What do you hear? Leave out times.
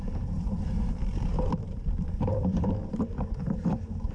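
Steady low rumble of wind on the on-board camera's microphone while a cyclocross bike is ridden over dirt, gravel and grass, with scattered clicks and rattles from the bike over bumps.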